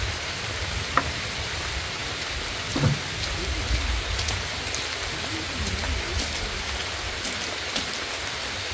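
Steady rain falling, with scattered fine drop ticks and a low rumble underneath; a single sharp click about half a second in.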